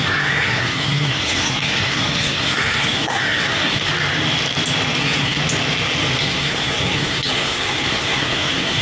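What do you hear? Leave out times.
Coriander-leaf and gram-flour batter fritters frying in hot oil in a steel kadai: a steady sizzle with scattered sharp pops and crackles.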